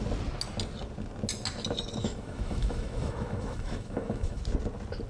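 A metal ladle and spoon clinking lightly against the soup pot and a small bowl as broth is scooped out for tasting. A few faint clinks, bunched in the first two and a half seconds, with one more near the end.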